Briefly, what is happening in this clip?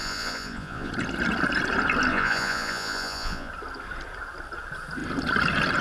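Scuba diver breathing through a regulator underwater.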